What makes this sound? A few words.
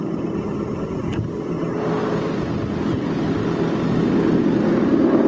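propeller aircraft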